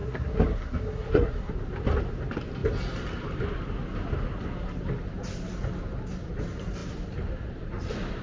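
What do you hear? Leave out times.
Escalator running: a steady mechanical rumble with a rapid clatter of the steps.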